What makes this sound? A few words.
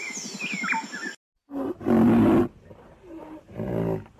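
rhinoceros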